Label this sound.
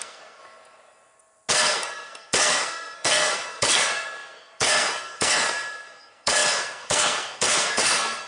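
rifle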